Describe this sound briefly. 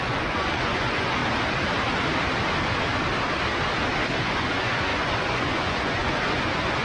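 Steady rushing wind noise on a camera mounted on a Zenith CH 650 B light aircraft as it comes in to land and rolls out along the runway.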